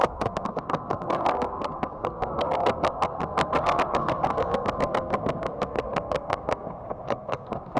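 Skateboard rolling fast along a sidewalk of square paving slabs. The wheels make a steady rumble, with a sharp click each time they cross a joint between slabs, about six clicks a second.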